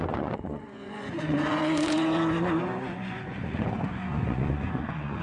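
Rally car engine at high revs, accelerating hard along the stage: a noisy rush at first, then a strong engine note that climbs to its loudest about one and a half to two and a half seconds in, with a short sharp pop near the peak, and fades as the car pulls away.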